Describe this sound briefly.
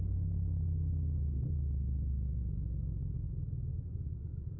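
Yamaha MT-07's 689 cc parallel-twin engine running as the bike rides through town traffic, the engine note rising and falling with the throttle.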